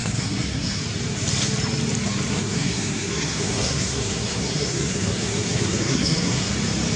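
A steady low engine-like drone, as of a motor running at a constant speed, with a few faint short high chirps over it.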